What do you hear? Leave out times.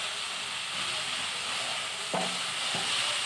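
Sliced onions and tomatoes sizzling steadily in hot oil in a frying pan, stirred with a wooden spatula that knocks against the pan a few times.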